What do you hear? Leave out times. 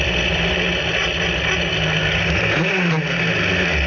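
Sbarro Spyder sports-racing car's engine running at low revs as the car rolls slowly, heard from the open cockpit.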